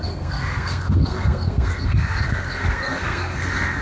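Crows cawing, with a few dull low thumps, the loudest about a second in.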